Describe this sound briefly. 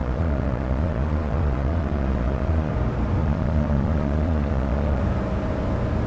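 The Queen of Capilano ferry's engines droning steadily under way, a low, even rumble with a constant engine hum.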